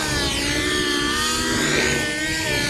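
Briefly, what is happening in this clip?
Radio-controlled model helicopter in flight: a high engine and rotor whine whose pitch keeps gliding up and down as it swoops and turns through aerobatic manoeuvres.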